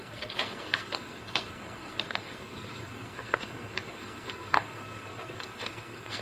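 A sheet of paper being folded and creased by hand: soft, irregular crackles and taps as the paper is bent and handled, with one sharper snap nearly five seconds in.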